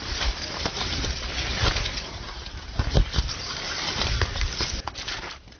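Corn leaves rustling and swishing as someone pushes through a cornfield, with a few sharp snaps or knocks, the loudest a little past two and a half seconds in. The rustling dies down shortly before the end.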